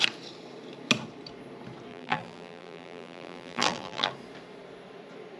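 A handful of sharp knocks and clicks as a knife cuts through a herring in a bait-cutting box and the box and bait are handled on a wooden table, over a steady low room hum.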